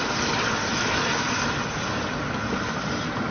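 Sliced onions sizzling and bubbling in oil with a little added water in an aluminium pot: a steady hiss as they cook down to soften.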